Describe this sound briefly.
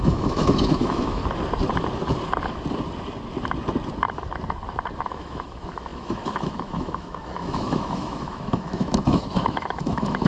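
Risdon Euro Spring dog sled running over a snowy trail behind two dogs: runners scraping and hissing on the snow, with knocks and rattles from the sled and the dogs' footfalls.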